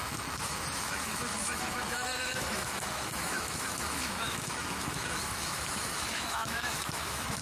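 Footballs being kicked on a grass pitch, irregular thuds from several balls at once, mixed with players' footsteps and distant shouts across an open stadium.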